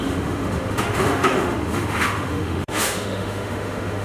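A silicone pastry brush swishing across soft burger buns as sauce is spread, a few short brushy strokes over a steady low hum, with a brief break in the sound just before two and a half seconds in.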